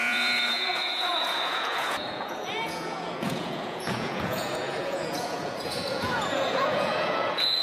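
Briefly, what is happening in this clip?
Basketball game sounds in an echoing gym: a ball bouncing on a hardwood floor, sneakers squeaking and spectators talking and calling out.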